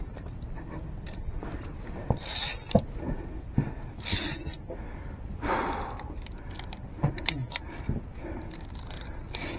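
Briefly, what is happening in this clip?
Metal clinks of via ferrata carabiners against the steel safety cable, with scrapes of hands and gear on the rock, as the climber moves up. The clicks come scattered and irregular, two of them sharper than the rest.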